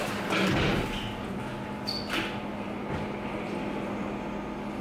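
A door being opened and handled: a loud knock and rattle about half a second in, then a brief high squeak and a click around two seconds, over a steady low hum.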